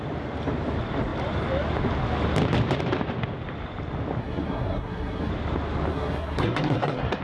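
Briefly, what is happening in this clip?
Aerial fireworks display: shells bursting overhead over a continuous rumble.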